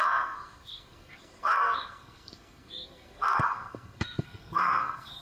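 A dog barking loudly four times, each bark about a second and a half apart.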